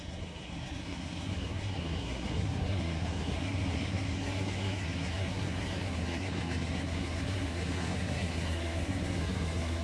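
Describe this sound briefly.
Norfolk Southern diesel-electric locomotives leading a double-stack intermodal train, their engines running with a steady low rumble that grows louder as the train approaches.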